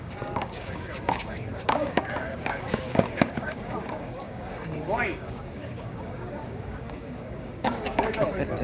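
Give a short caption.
Sky Bounce rubber handball smacking off hands, the wall and the concrete court during a rally.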